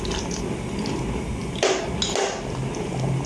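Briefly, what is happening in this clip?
Metal spoon stirring a thick curry gravy in a steel pot: soft wet squelching.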